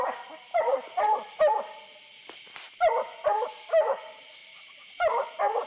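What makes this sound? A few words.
dog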